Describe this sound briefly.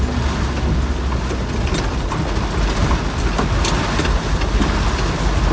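Vehicle cabin noise while driving slowly over a rough, wet dirt track: a steady low engine and road rumble, with a few sharp knocks scattered through.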